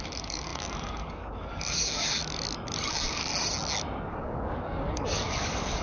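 Fishing reel being cranked in spurts, its gears whirring and clicking as line is wound in against a fish pulling on the bent rod. A low wind rumble runs underneath.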